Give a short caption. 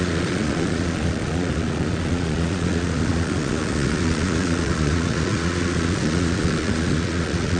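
Steady, continuous wash of ocean surf mixed with wind, an even hiss with no separate breaks or impacts.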